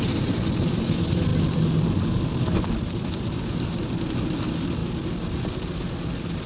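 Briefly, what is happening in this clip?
Steady road and engine noise heard inside a car's cabin driving on a wet highway.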